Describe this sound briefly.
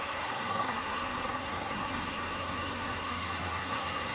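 Small milling machine's spindle motor starting up with a rising whine that settles into steady running, while a drill cuts into the join between the crank pin and crank web for a grub screw hole.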